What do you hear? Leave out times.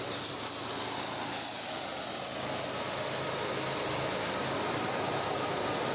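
Union Pacific double-stack container train rolling past.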